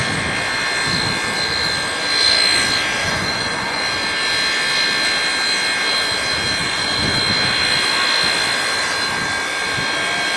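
BB18¼ class steam locomotive standing at the platform, giving off a steady hiss with several high whining tones, and a few soft low thumps near the start, about two seconds in and about seven seconds in.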